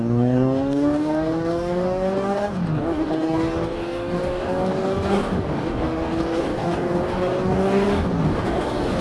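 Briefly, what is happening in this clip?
Kawasaki Z900's inline-four engine and exhaust under hard acceleration.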